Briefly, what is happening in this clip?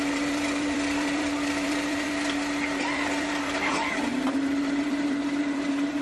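Motor of a rice-puffing machine running with a steady hum.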